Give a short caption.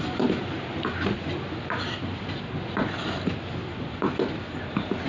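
Wire whisk beating thick gram-flour dhokla batter in a steel bowl: irregular clinks and taps of the wires against the metal, with the wet slap of the batter, which is turning airy after Eno fruit salt was stirred in.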